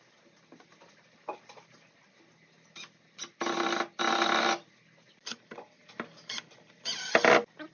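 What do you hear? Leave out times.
Cordless drill driving screws into the metal hinges of a pine box lid, in short bursts of motor whine.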